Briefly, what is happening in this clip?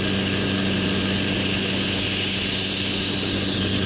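Minitrike's small engine and pusher propeller running steadily at cruise power in flight, an even drone with a constant pitch. A steady rush of air over the wing-mounted microphone runs under it.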